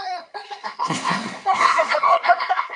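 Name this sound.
laughter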